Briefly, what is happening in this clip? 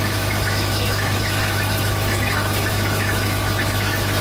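Aquarium pump humming steadily, with faint trickling and dripping water from the tank.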